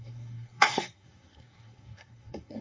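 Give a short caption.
Grated coconut being scooped into a plastic jar.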